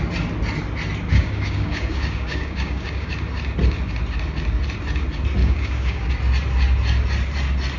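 Two pugs panting rapidly and raspily, mouths open and tongues out, over a steady low rumble.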